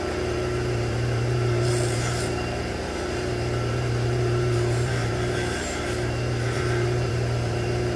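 Bench grinder fitted with a deburring wheel, its motor running steadily, while a formed steel bracket is held against the wheel to take off tool marks. The rubbing grows louder and hissier twice, about one and a half seconds in and again around four and a half seconds in.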